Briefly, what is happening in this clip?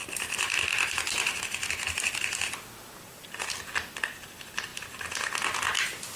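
Plastic credit card scraping excess wax off the filled fret-slot ends along the edge of a guitar neck.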